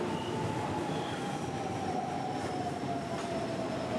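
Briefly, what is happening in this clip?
Keihan 13000-series electric trains running at a station.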